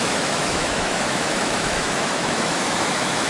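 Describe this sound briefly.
Water rushing steadily over a reservoir weir, a loud, even roar of white water that does not change.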